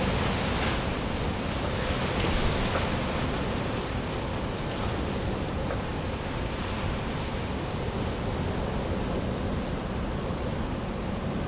Alpha Court, Raglan St, London, UK - Storm Eunice-London-18th February 2022
Strong gusts of wind interspersed with moments of calm as Storm Eunice passes over Kentish Town. Recorded with a Zoom H4-n